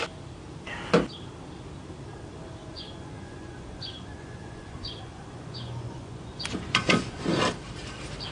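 Food-preparation handling sounds: rubbing and light clatter, one sharp knock about a second in, then a quiet stretch with short, faint high chirps about once a second. Near the end comes more rubbing as hands work flour and water in a plastic basin.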